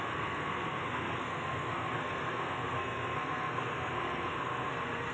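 Steady machinery noise of a ship's engine room: an even hiss and hum with a constant high whine running through it.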